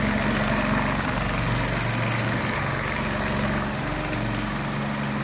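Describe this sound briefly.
Programmable automatic pattern sewing machine (HighTex FIBC911-400H) running at high speed, rapidly stitching a webbing lifting loop onto big-bag fabric, with a motor hum that shifts pitch in steps.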